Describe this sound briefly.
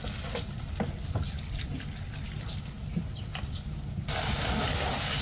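Plum syrup trickling from a plastic bottle onto wild chives in a plastic basin.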